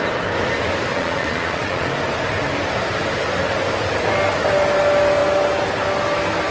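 Steady whirring rumble of O-gauge model trains running on three-rail track, with a faint held tone joining in about four seconds in.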